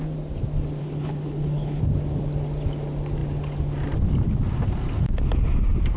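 Wind buffeting the camera microphone outdoors on the water, turning into a louder low rumble from about four seconds in. A steady low hum runs underneath for the first four seconds, and a sharp click comes at the very start.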